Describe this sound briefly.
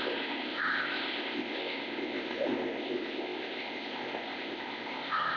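Steady outdoor background murmur with faint distant voices.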